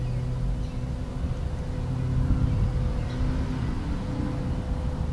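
Steady low mechanical hum of a motor running nearby, even and unbroken, with a few faint higher sounds over it.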